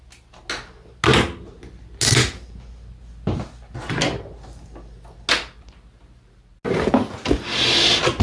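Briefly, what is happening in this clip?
Handling noise from work inside an opened Siemens EQ.5 espresso machine.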